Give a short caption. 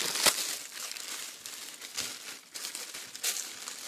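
Clear plastic wrapping bag crinkling and crackling as it is handled and cut open with scissors.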